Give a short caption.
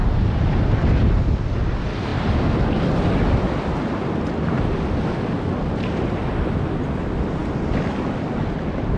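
Steady rush of whitewater river rapids, mixed with heavy wind buffeting on the microphone.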